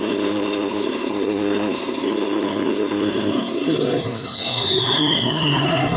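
Detroit 6V53T turbocharged two-stroke V6 diesel running at high revs with a high whine, then the throttle is let off about three and a half seconds in: the engine drops back and settles to a lower, steady speed while the whine keeps winding down.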